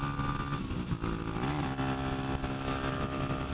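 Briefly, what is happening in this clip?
Motorcycle engine running while under way, heard from the rider's position, with rushing wind noise.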